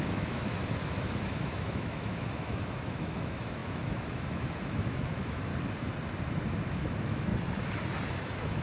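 Sea surf breaking and washing up a flat sandy beach, with heavy wind rumble on the microphone.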